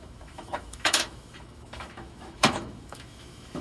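A few sharp clicks and knocks of hard metal and plastic parts being handled: a key being pulled from a loose ignition switch and the switch moved among its wires. A double click about a second in, another near the middle, a fainter one near the end.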